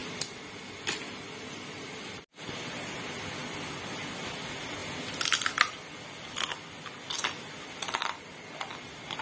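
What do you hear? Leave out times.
Fried cassava chips crunching as they are bitten and chewed.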